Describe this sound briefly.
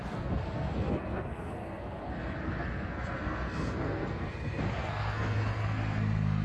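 Road traffic passing: a steady rush of tyres and engines from cars and trucks.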